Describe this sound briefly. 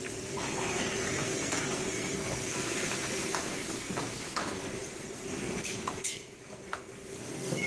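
Commercial wok range at work: woks and metal ladles clanking and scraping over a steady rush of gas burners and kitchen exhaust with a low steady hum.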